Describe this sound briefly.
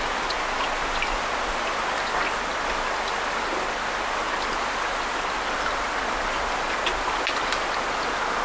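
Steady wash of water along a moving sailing boat's hull.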